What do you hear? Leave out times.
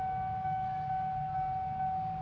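Diesel locomotive running slowly close by: a steady low engine rumble under a constant high whine that holds one pitch throughout.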